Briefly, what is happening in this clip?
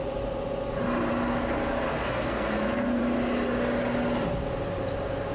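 Air wrench on a Yamaha linear gantry fastening condenser nuts in a robotic assembly cell.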